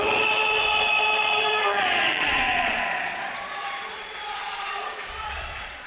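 A ring announcer's long, drawn-out call of a fighter's name over a microphone and PA. The voice holds one steady note for about two seconds, then slides down and fades, echoing in a large hall.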